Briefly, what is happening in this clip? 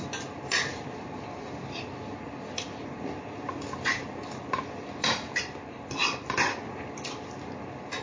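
Eating by hand at a table: scattered light clicks and taps of fingers and food against ceramic plates, with chewing, over a steady low room hum.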